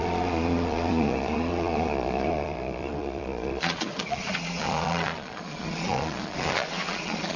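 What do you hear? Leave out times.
Toyota FJ40 Land Cruiser engine pulling at a steady pitch as the truck crawls up a granite slab.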